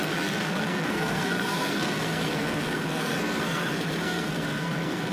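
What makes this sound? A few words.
race car engines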